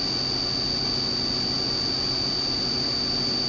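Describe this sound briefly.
YCM Supermax vertical machining center's CAT-40 spindle running at a steady high speed, giving a steady high-pitched whine over a low motor hum.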